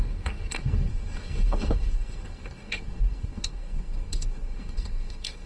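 Glue stick being handled and rubbed onto a paper cutout on a wooden tabletop: scattered light clicks and taps, with a brief soft rubbing about one and a half seconds in.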